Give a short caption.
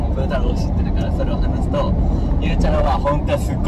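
Steady low rumble of a car driving, heard from inside the cabin, under two men's talk and laughter.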